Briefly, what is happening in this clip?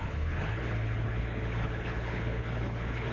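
Boat engine running steadily.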